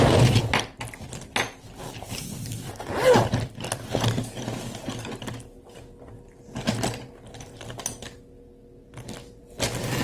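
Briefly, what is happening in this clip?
Rummaging through a fabric pencil case.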